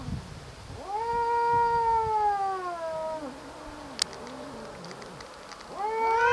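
Male cats yowling in a territorial standoff: long, drawn-out caterwauls, one held for about two and a half seconds that rises, holds and sags in pitch. Near the end another yowl starts, climbing in pitch and growing louder.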